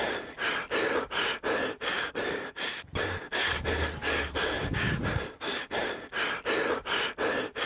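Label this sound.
breathing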